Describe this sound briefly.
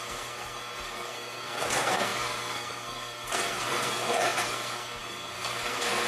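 Super Angel twin-gear juicer running: a steady hum from its motor and cooling fan as the gears turn slowly, with irregular short crunches and knocks as orange pieces are pressed down the chute into the gears with a wooden pusher.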